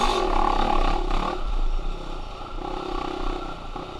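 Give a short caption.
Dirt bike engine running and revving up and down as the bike rides a bumpy trail, with wind rumbling on the bike-mounted microphone.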